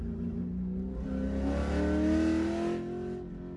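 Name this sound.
race car engine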